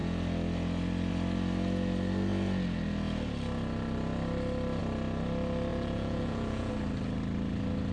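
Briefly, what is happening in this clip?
ATV (quad bike) engine running under way, its revs repeatedly rising and falling.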